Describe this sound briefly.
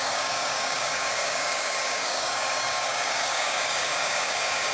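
Handheld hair dryer blowing a steady rush of air, aimed close at wet acrylic paint on a canvas.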